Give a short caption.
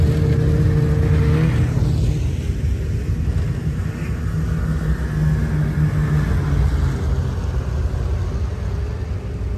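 A group of snowmobiles riding past one after another, their engines running continuously and swelling and fading as each sled passes, the pitch bending up and down.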